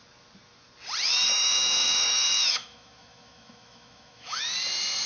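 Cordless drill boring binding screw holes into a ski through a drilling jig. It spins up with a rising whine and holds a steady pitch for under two seconds, stops, then starts a second hole about a second and a half later.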